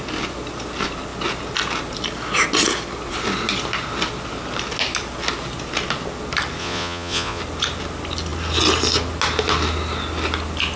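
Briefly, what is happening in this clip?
A person chewing and crunching Apple Cinnamon Cheerios in milk, with short clicks of a spoon against a plastic bowl now and then.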